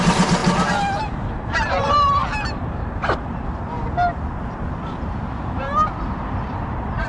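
Tohatsu 6 hp four-stroke outboard idling in a test barrel, cut off about a second in. Then geese honk several times, one call after another, over a low steady background noise.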